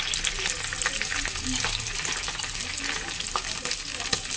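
Makhana (fox nuts) frying in hot ghee in a kadhai: a steady sizzle with many small crackles, just after the nuts are dropped in.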